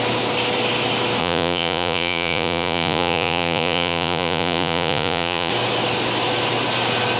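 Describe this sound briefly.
Large CNC band saw running: a steady machine noise with a constant hum and whine that does not change.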